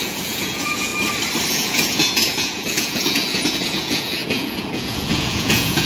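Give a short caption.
Freight cars of a passing train (covered hoppers, boxcars, a centerbeam flatcar) rolling by: a steady rumble of wheels on rail, with rapid clicking as the wheels cross rail joints.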